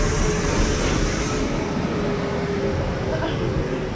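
A small electric street vehicle's motor whining steadily, the whine slowly dropping in pitch, over a heavy rumble of wind and handling noise on the microphone.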